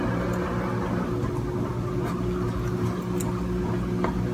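A steady low hum with a few faint, light clicks over it as the plastic popsicle molds are handled.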